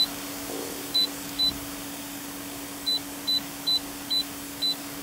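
iCarsoft i960 handheld scan tool beeping at each button press as its menu is scrolled: about nine short, high beeps in quick runs, with a pause of about a second and a half in the middle, over a faint steady hum.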